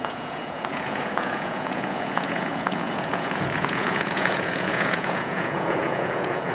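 Class 66 diesel locomotive, with an EMD two-stroke V12, running slowly past, its wheels clicking irregularly over rail joints and pointwork. It grows louder about three and a half seconds in as it draws level.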